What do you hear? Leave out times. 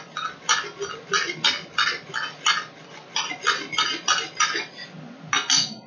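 Blacksmith's hammer striking a hot steel rasp on the anvil.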